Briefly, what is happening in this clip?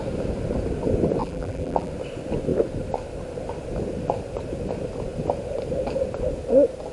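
Horse walking on a tarmac road, heard through a helmet camera's microphone: a steady low rumble of movement and handling noise with faint, irregular clicks of hooves.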